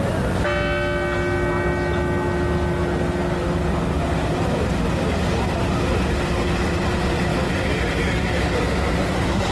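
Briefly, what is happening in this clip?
Church bell tolling slowly.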